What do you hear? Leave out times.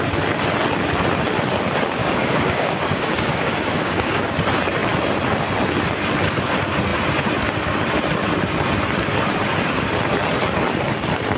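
Heavy wind noise buffeting the microphone of a camera on a moving motorcycle, with the Yamaha Serow 250's single-cylinder engine running faintly underneath.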